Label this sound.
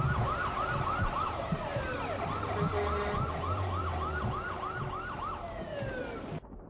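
siren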